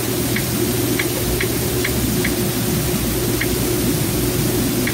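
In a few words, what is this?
phone keyboard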